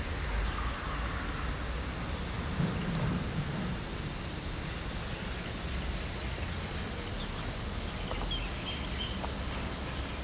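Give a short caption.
Outdoor ambience.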